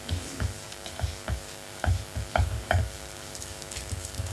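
Small paintbrush dabbing gilding glue onto a glass pumpkin: a run of light, uneven ticks, a few a second, with soft knocks under them, fainter after about three seconds.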